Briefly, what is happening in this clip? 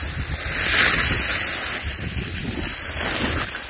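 Skis scraping over packed snow in a run of turns.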